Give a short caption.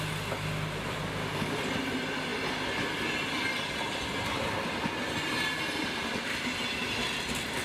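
Double-deck passenger train passing close by on electrified track.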